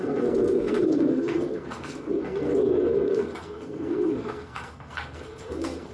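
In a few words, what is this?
pigeon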